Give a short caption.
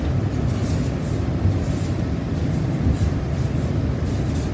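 Felt-tip marker writing on chart paper: a run of short, faint scratchy strokes as a word is written, over a low steady background hum.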